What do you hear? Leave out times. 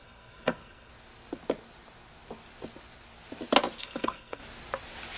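Irregular light clicks and knocks of the carburetors being handled and worked onto the engine's intake.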